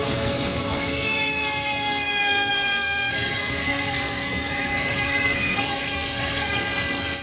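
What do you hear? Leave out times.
Electric plunge router switched on and running steadily while it routes a shallow recess into a timber board, with a dust extractor running alongside. The motor's steady whine starts suddenly and its pitch shifts slightly as the bit takes the cut.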